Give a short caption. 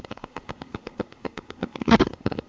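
Crackling static from an analog FPV video receiver's audio.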